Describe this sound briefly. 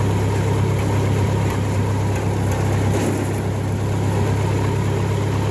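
Lincoln SA-200 welder's Continental Red Seal four-cylinder gasoline engine idling steadily on a freshly rebuilt carburetor, holding an even speed.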